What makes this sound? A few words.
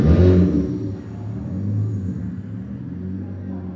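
vehicle engine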